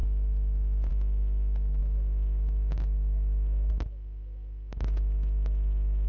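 Loud, steady electrical mains hum in the audio feed, with scattered clicks and crackles. The hum drops away for about a second around four seconds in, then returns.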